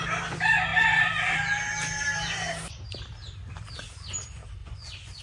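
A loud, drawn-out bird call, held for about three seconds with its pitch rising and then falling, stops about halfway through. Short, falling chirps of small birds repeat throughout.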